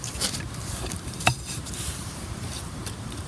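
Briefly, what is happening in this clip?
Steady outdoor hiss.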